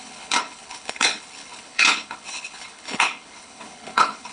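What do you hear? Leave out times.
Thin stamped sheet-metal coin shells clicking and clinking as they are worked and pressed together by hand.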